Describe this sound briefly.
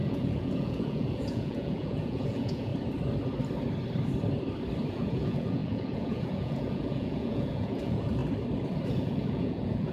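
Steady roar of jet engines and rushing air inside an airliner cabin, descending on approach with flaps extended.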